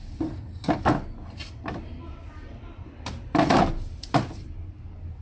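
Plastic cases of sealed lead-acid batteries knocking and scraping as they are handled and set down upright onto other batteries in a UPS's metal battery bay: a handful of separate clunks, the loudest a cluster about three to three and a half seconds in.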